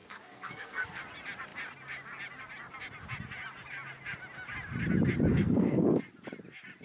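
A flock of barnacle geese calling: a steady chatter of many short, overlapping yaps and honks. About four and a half seconds in, a louder low rumbling noise rises over the calls for just over a second, then stops suddenly.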